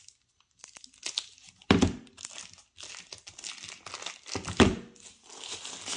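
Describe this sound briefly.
Plastic packaging crinkling and tearing as a power bank is unwrapped by hand, with three louder handling knocks spread through it.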